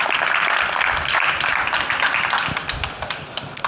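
Audience applauding, the clapping thinning out and dying away over about three seconds, with a few last scattered claps near the end.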